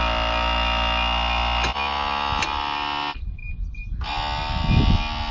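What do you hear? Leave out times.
Truck's electric cab-tilt pump running with a steady whine while the cab tips forward.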